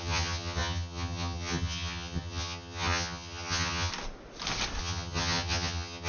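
Plastic sheet crinkling and rustling as it is pushed and tucked by hand into a sink cut-out in a worktop, with two thumps about a half and one and a half seconds in.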